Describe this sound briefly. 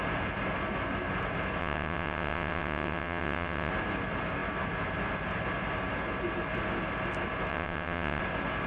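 Loud, steady electrical hum and hiss with several fixed tones running through it, unchanging throughout.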